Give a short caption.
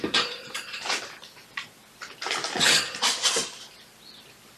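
Irregular scuffling and rustling with scattered light knocks, from kittens scampering and play-fighting on the floor.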